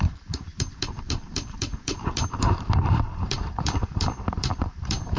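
Hammer striking nails on wooden decking: a quick run of sharp metallic taps, about four a second, several leaving a brief high ring.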